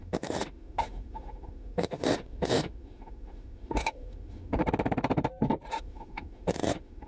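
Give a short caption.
MIG welder tack welding thin sheet-steel repair panels: about nine short bursts of crackling arc.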